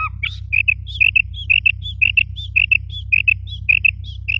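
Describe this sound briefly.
Female common quail giving its krik call.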